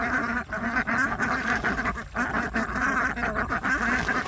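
A flock of ducks quacking, many calls overlapping in a steady chatter.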